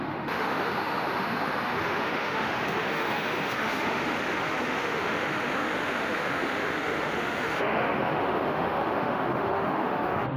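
Shallow mountain river rushing over stones and boulders: a steady water noise that jumps louder about half a second in and drops back near the end.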